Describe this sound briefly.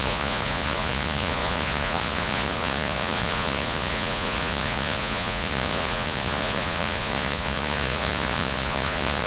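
Heavy rain pouring steadily, an even hiss of countless drops with no letup.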